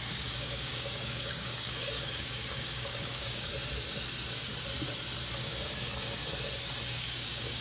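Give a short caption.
Bathroom sink faucet running, a steady stream of water falling into the basin.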